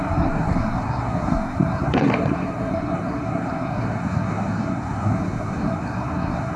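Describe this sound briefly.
Distant fireworks going off.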